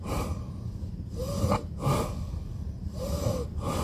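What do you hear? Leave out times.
A man breathing close to the microphone.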